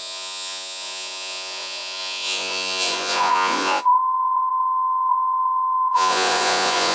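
A router mounted in a router table runs with a steady whine, growing louder as a board is fed along the fence into the bit. About three and a half seconds in, all other sound is replaced by a loud, steady, single-pitch bleep lasting about two seconds. Then the router is heard again.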